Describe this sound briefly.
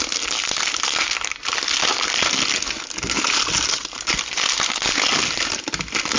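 Foil trading-card pack wrappers being torn open and crumpled by hand: a dense crinkling rustle.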